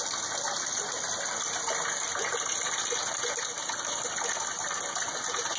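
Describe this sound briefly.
Water dropping out of a concrete storm drain and splashing into the water below: a steady rushing splash.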